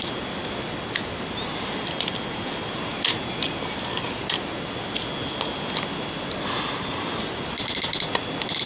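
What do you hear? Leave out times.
Okuma Undertaker UR50 rear-drag fixed-spool reel being worked by hand, its mechanism clicking. A few faint ticks come first.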